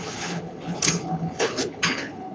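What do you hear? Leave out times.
Steel surgical instruments, a needle holder and thumb forceps, clicking and clinking in scattered sharp taps while skin sutures are placed, over a faint low hum.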